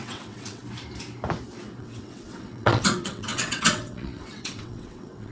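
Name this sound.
handling noise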